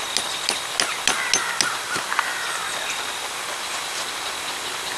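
A quick run of sharp, evenly spaced knocks, about three a second, stopping about two seconds in.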